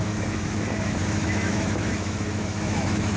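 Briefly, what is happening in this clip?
Motorboat outboard engine running steadily at planing speed, its drone holding an even pitch, with wind noise on the microphone.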